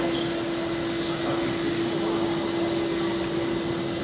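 Steady ambient noise with a constant low hum running through it, unchanging in level.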